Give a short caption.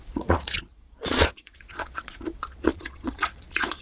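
Close-miked chewing and crunching of food: dense, sharp, irregular mouth clicks.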